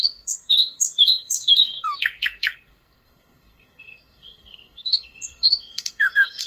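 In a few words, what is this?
nightingale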